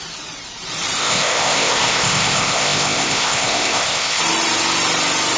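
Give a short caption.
Electric drill spinning a wooden dowel in a homemade lathe jig while sandpaper is pressed against it: a steady motor whine with a sanding hiss.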